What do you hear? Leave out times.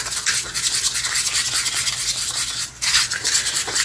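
Wooden craft stick stirring thick acrylic paint in a small cup, working in a few drops of water: a quick, faint run of scraping strokes against the cup.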